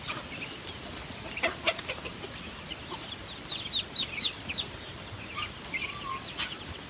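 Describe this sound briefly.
A flock of ducklings and chicks peeping, short high peeps coming in quick clusters again and again.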